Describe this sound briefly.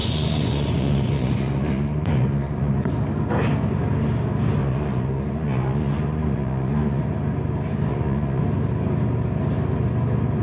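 ED4M electric train giving a steady low rumble and hum.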